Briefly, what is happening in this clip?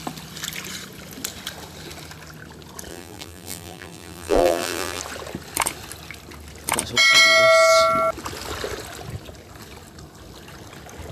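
Small waves washing and trickling over a rocky shoreline.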